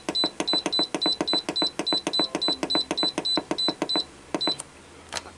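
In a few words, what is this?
pressure cooker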